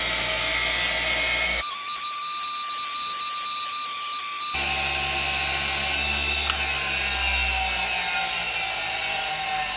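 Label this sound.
bench grinder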